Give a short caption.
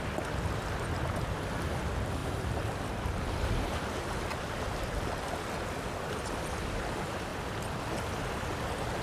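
Wind blowing across the microphone: a steady rushing noise with uneven low rumbles of buffeting.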